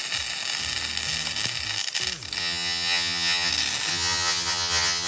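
MIG welding arc from a Hobart Ironman 230 welder crackling and sizzling steadily as a bead is run on steel, with a brief break about two seconds in. The arc cuts off suddenly at the end.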